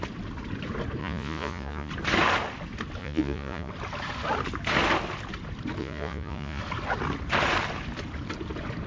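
Water splashing out of a plastic bucket, three short splashes about two and a half seconds apart, as water is bailed out of a dug hole that the tide keeps filling. A steady low outdoor rumble of wind and surf lies under them.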